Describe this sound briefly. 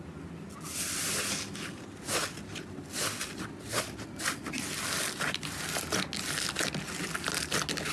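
Hands pressing and poking soft glossy slime: a dense run of wet clicks and crackles as trapped air pockets pop.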